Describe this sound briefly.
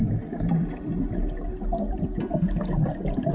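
Underwater bubbling and rushing from a scuba diver's exhaled breath leaving the regulator.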